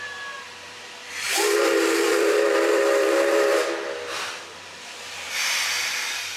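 Steam whistle of the C11-class tank locomotive C11 207 sounding one blast of about two seconds, a chord of several tones over a rush of steam, starting about one and a half seconds in. Bursts of hissing steam follow and fade out near the end.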